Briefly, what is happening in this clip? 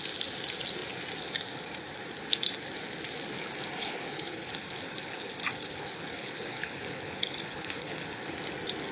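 Brown trout frying in butter in a pan: a steady sizzle with scattered small pops and crackles.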